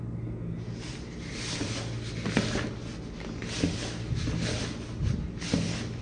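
A hand rubbing and squeezing crumbly flour dough made with yogurt and oil in a plastic bowl: soft, irregular rustling and scraping strokes over a steady low hum.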